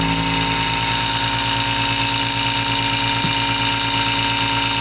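Electric vacuum pump running steadily, a hum with a slight pulse, as it pumps air out of the buzzer chamber.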